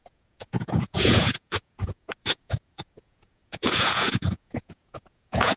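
Rubbing and scratching noise on a handheld phone's microphone, in irregular short bursts and clicks with dead gaps between them. There are longer bursts about a second in, around four seconds in, and near the end.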